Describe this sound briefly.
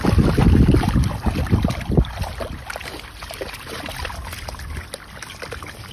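Pocket bully dogs wading and splashing in a shallow creek.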